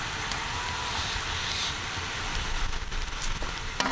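Chicken pieces sizzling in hot oil in a large aluminium pot as they are ladled out, with a low rumble underneath. A metal ladle knocks against the metal a couple of times, most sharply near the end.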